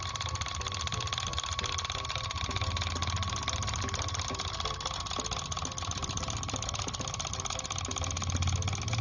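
Miniature walking tractor's small motor running steadily as it drives its steel cage wheels through muddy paddy water, with a fast, even pulse and a thin steady whine.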